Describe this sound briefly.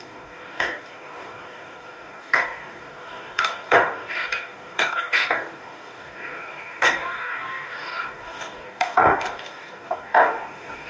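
Steel serving spoon clinking and scraping against a glass bowl and a glass pickle jar as the pickle is spooned across. About a dozen irregular sharp clinks, some ringing briefly.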